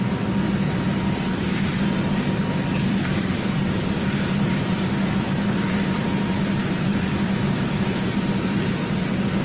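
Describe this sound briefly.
A steady low hum with an even hiss throughout, and faint soft squishing of hands kneading raw ground-meat mixture in a bowl.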